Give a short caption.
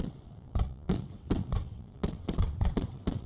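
Aerial firework shells launching and bursting in quick succession.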